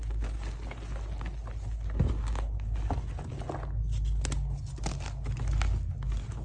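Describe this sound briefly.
Pink-dyed gym chalk blocks being crushed and crumbled by hand: soft and crunchy, a continuous crackly crumbling with many small clicks and a few sharper snaps as chunks break apart.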